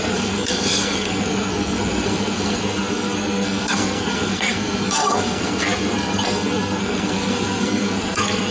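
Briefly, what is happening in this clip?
Metal spatula stirring and scraping crumbled paneer bhurji in a frying pan, with irregular clicks and scrapes of metal on the pan over a steady low sizzle and hum.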